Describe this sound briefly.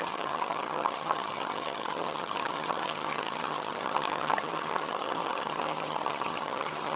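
Light rain (drizzle) falling steadily as an even hiss, with scattered sharp ticks of drops.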